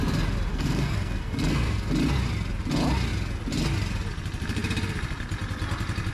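Avelloz AZ1 50cc four-stroke scooter engine, cold and just started, blipped up and down on the throttle about six times, then settling back to an even idle about four and a half seconds in.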